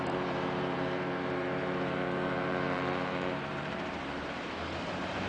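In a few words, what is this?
ship horn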